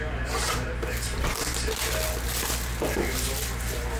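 Small cardboard trading-card boxes being handled and set down on a table: a handful of light knocks and taps with some rustling, over a steady low hum.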